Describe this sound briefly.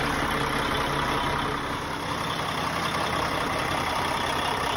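Paccar MX-13 inline-six diesel engine in a semi-truck, idling steadily.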